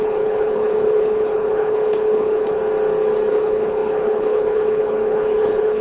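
Steady mid-pitched electrical hum, with a few faint light clicks scattered through it.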